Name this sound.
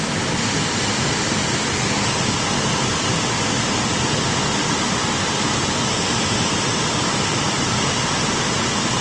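waterfall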